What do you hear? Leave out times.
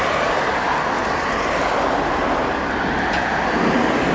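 Cars passing on the road alongside.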